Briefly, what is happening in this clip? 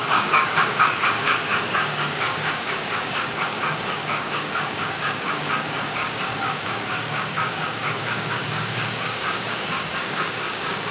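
Model railway trains running on the layout: a steady hiss and whirr of wheels and motors on the track.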